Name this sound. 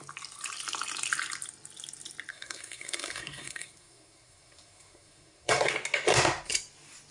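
pouring water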